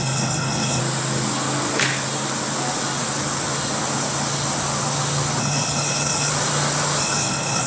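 A golf club strikes the ball once in a chip shot off pine straw, a single sharp click about two seconds in, over a steady drone of insects.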